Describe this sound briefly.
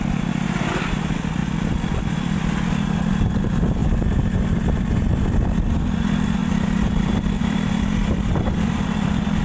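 Euro Sport R 110 motorcycle running steadily on the road, its engine mixed with wind and road noise on the microphone.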